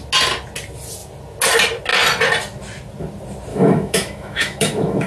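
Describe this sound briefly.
Kitchen utensils clinking and knocking: a dessert spoon and a jam jar being handled beside a metal tart tray, with several short sharp clinks.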